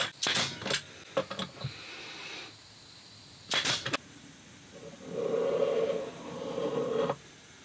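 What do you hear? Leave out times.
Nail gun firing into plywood.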